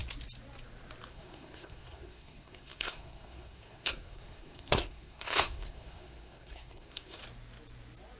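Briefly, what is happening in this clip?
Foil wrapper of a Bowman Chrome trading-card pack being torn open and crinkled by hand: a few quiet, short crackles.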